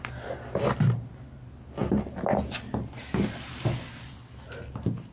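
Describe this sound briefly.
Boots treading on and rubbing against Adidas Sleek sneakers on a concrete floor: irregular scuffing and scraping of shoe leather and rubber.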